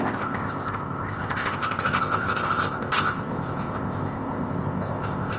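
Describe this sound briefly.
Steady outdoor city ambience with a constant background rumble.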